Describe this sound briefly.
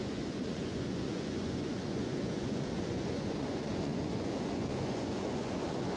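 Ocean surf breaking on a sandy beach: a steady rush of foaming water.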